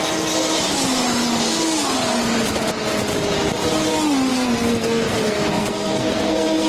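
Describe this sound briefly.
Several racing kart engines running on a circuit.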